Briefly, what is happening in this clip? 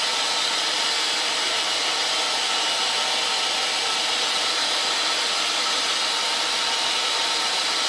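Grizzly G0752 metal lathe running steadily under automatic control, its spindle turning while the carriage takes roughing passes along the part: an even, unbroken whir.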